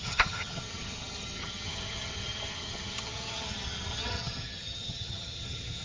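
Small quadcopter drone's motors and propellers heard faintly from its own onboard camera: a steady electric whine over a low hum, its pitch shifting briefly a little after four seconds in. A single sharp click about half a second in.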